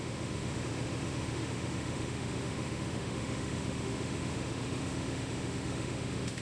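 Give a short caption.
Steady mechanical drone of the vacuum lifter's pump running while it holds the granite slab on its suction pads.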